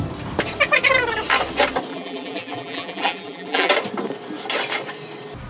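A cat meows once, a falling call about a second in, over a few light taps of a marker and metal ruler on an aluminium cable tray.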